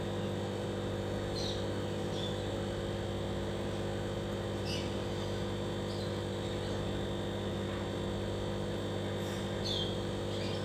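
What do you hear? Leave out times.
Aquarium air pump humming steadily.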